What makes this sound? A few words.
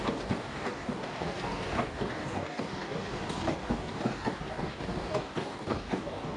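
diesel train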